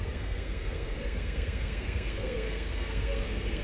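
Diesel multiple unit passing, a steady low rumble of its engine and wheels on the rails with a constant hiss over it.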